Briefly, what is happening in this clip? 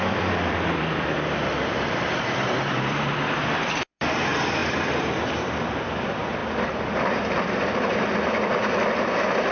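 Street traffic with a W class tram running along street tracks.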